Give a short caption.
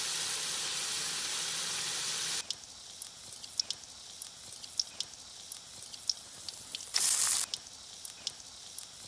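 Food frying in hot oil in a karahi: a steady sizzle with spatula scrapes and clicks, broken up by edits.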